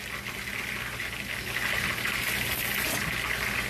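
Hot oil sizzling and crackling, growing louder about halfway through, over a steady low hum.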